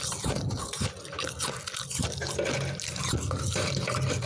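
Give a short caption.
Freezer frost being crunched and chewed close to the microphone: a dense, irregular run of crisp crunches.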